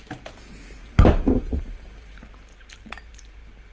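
A man sipping dark beer from a glass and tasting it: mouth and swallowing noises, with one loud, sudden mouth sound about a second in that dies away within a second. A few faint clicks are heard around it.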